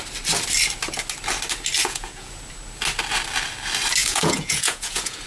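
Foam edge strips being handled and pressed into place, their paper release backing rustling and crinkling, with scattered light clicks and a few louder knocks about two and a half and four seconds in.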